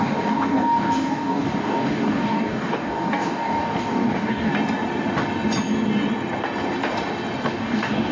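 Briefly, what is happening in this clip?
Indian Railways WAP-7 electric locomotive and its passenger coaches running through a station at speed without stopping: a steady rushing rumble with the regular clickety-clack of wheels over rail joints.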